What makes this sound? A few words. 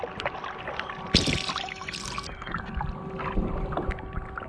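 waves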